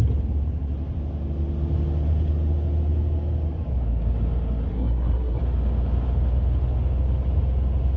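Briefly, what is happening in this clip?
City bus in motion, heard from inside: a steady low engine and road rumble, with the engine note rising and falling.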